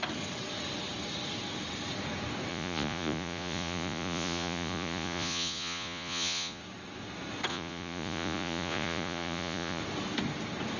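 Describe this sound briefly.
Wood corner-block cutting machine running: a saw blade cutting through a wooden board with a steady noise.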